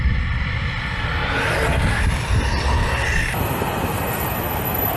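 Electric skateboard on Boundmotor hub motors with urethane-sleeved wheels rolling fast over asphalt: a steady rumble of wheels on the road mixed with wind rushing over the microphone.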